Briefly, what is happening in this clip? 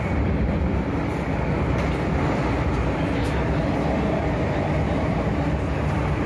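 An MTR Kwun Tong line M-train running between stations, heard from inside the carriage as a steady, loud rumble of wheels, rails and traction.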